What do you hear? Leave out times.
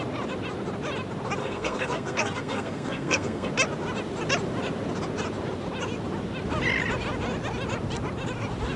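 A black skimmer colony calling: many scattered short, sharp yelping calls, some louder than others, over a steady background noise.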